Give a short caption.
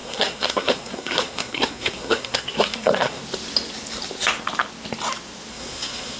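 Close-up crunching and chewing of crisp fruit chunks from a watermelon fruit punch: a quick run of wet crunches.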